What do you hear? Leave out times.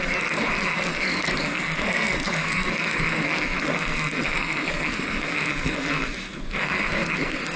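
Steady rush of river water running over rocks, with a couple of sharp clicks.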